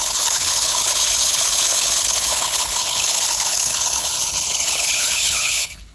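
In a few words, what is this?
RC car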